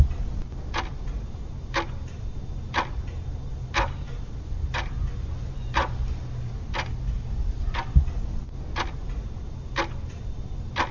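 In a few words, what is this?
clock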